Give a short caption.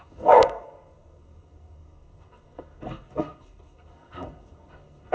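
Staffordshire terrier barking in play.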